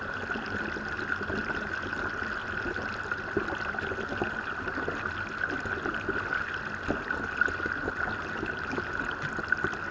Recorded with a pair of JrF D-Series hydrophones into a Marantz PMD661
CO, USA, 2 January 2016, ~09:00